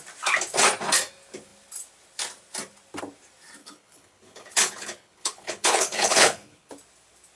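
A dog sniffing in short noisy bursts, mixed with clinks of a metal hand-crank apple peeler-corer being handled.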